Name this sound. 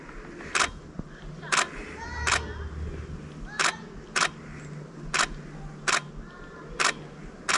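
clicks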